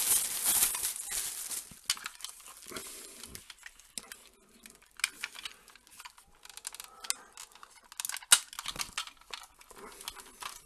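A clear plastic bag crinkling as a toy robot is pulled out of it. Then light, scattered clicks and knocks of hard plastic toy parts being handled, with one sharper click late on.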